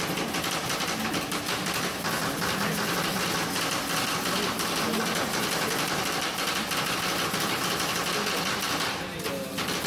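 Two steel spatulas chopping and tapping rapidly on the frozen steel plate of a rolled ice cream pan, working the ice cream base in a fast clatter of metal taps that thins out near the end.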